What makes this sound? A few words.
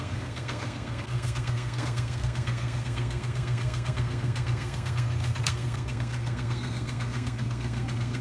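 motor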